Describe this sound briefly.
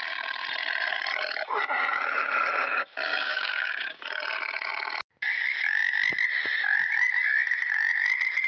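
A run of different animal calls spliced back to back, each clip ending in an abrupt cut. It opens with demoiselle cranes calling.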